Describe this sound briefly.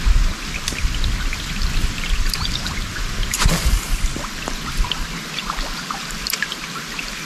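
Light rain falling on a river surface, a steady soft hiss.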